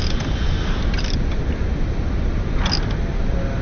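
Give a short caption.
Ratchet wrench clicking as it turns the forcing screw of a puller on a VW Passat B4 steering column.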